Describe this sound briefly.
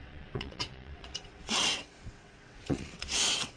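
Electric power tool motor spinning up and running at a steady high whine, its pitch wavering slightly.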